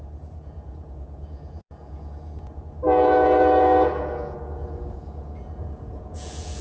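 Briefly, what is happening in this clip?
Freight locomotive air horn blowing for a grade crossing.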